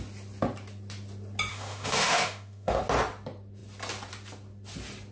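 Cling film being pulled off its roll and stretched over a ceramic mixing bowl, rustling and crinkling about one and a half seconds in. A couple of sharp knocks follow about a second later, the loudest sounds here.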